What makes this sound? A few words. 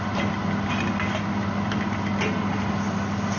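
gas burner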